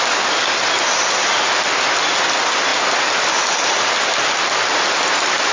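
Steady, even hiss of water falling into a pool from a small waterfall, with no other sound standing out.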